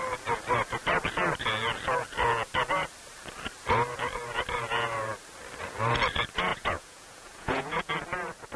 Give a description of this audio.
I was on some artistic residence in Kintai gallery. As always I take some shortwave radio with myself...